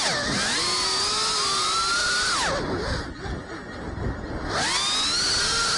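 FPV quadcopter's brushless motors whining, the pitch swooping up and down with the throttle. About two and a half seconds in, the throttle is cut for roughly two seconds as the quad drops, leaving mostly low wind noise; then the motors spool back up with a rising whine.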